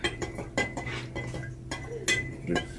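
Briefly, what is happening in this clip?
A stirrer clinking irregularly against the inside of a glass jar of water as oxalic acid crystals are stirred in to dissolve.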